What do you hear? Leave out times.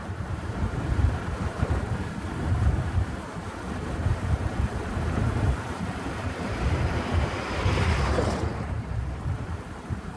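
Riding a motorcycle at road speed: wind buffeting the microphone over a steady rumble of engine and road noise. Oncoming vehicles rush past several times.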